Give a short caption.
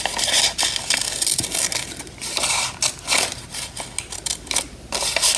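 Scissors snipping through a sheet of paper in a run of short, irregular, faint snips while cutting around the edges of a paper cutout.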